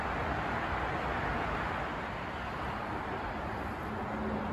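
Steady rushing background noise, with no single event standing out, and a faint hum joining in near the end.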